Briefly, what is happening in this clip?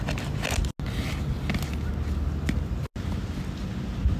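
Hands digging into loose potting mix in a plastic pot: soft crunching and rustling, broken by several sudden cuts.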